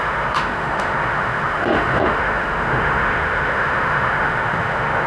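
Plastic Play-Doh tub being opened by hand: three short sharp plastic clicks, a light one first and then two louder ones close together about two seconds in.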